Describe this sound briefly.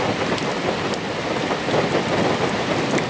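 Heavy rain pouring steadily, an even dense hiss of falling drops.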